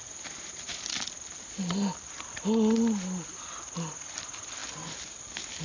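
A person's short wordless vocal sounds, a brief one about one and a half seconds in and a longer, louder one a second later, over a steady high drone of insects. A few clicks of footsteps on loose pebbles come through.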